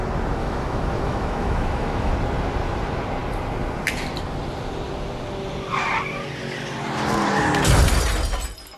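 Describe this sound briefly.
A car growing steadily louder as it approaches, its pitch gliding.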